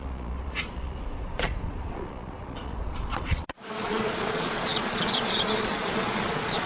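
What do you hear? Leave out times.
Light clicks and taps while a handle is fitted to a drawer front, over a low steady hum.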